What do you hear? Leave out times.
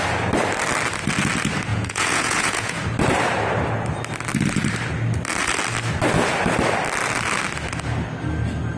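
Aerial fireworks going off in quick succession: a dense run of sharp bangs and pops.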